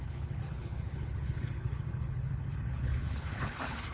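Steady low rumble of an idling vehicle engine, with a few short rustles near the end.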